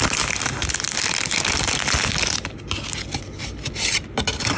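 A clear plastic sleeve bag being peeled open and crinkled, with dense crackling for about two and a half seconds. Quieter scattered rustles and light clicks follow as a plastic-cased card is slid out of it.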